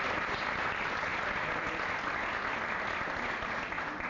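Audience applauding steadily, dying away right at the end.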